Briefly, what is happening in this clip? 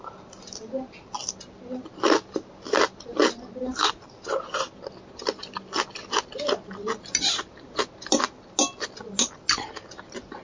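Close-up mouth sounds of someone eating.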